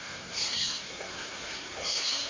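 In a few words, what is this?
macaw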